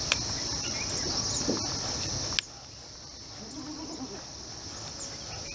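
Insects chirring steadily at a high pitch, with a few soft clicks. The background drops suddenly in level about two and a half seconds in.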